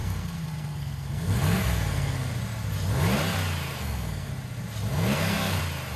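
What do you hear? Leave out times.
Ram 1500's Hemi V8 starting up.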